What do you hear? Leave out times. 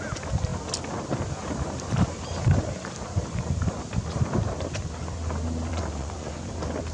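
Wind buffeting the microphone in uneven low rumbles, with scattered light clicks and rustles from hands working the rigging: a shackle and rope at the foot of a dinghy mast.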